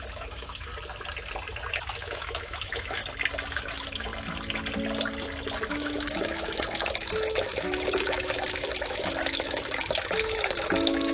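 A thin stream of water pouring from a dragon-head spout into the stone basin of a shrine's purification fountain, a steady splashing trickle that grows gradually louder.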